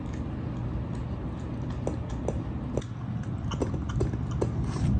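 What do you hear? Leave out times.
A Shiba Inu eating vegetables from a stainless-steel bowl: faint, scattered chewing and crunching with small clicks.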